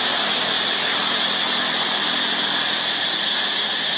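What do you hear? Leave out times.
Steady insect chorus in the forest canopy: a continuous, even high-pitched buzz that holds without a break.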